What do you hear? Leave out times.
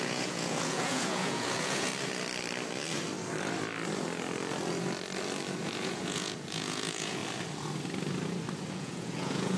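Several dirt bike and four-wheeler engines running and revving at once, their pitch rising and falling throughout.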